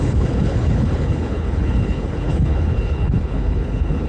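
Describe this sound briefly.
A train running slowly at the platform.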